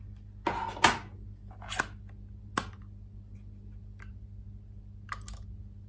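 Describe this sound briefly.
Sony WM-F100-III cassette Walkman being handled: a few sharp plastic-and-metal clicks and knocks as its cassette compartment lid is shut.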